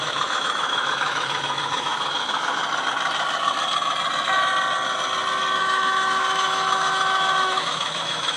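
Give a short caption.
Hornby Class 50 model locomotive's ESU LokSound DCC sound decoder, playing a Class 50 English Electric diesel engine through a small 4-ohm ESU passive radiator speaker. The engine runs with its turbocharger whine audible.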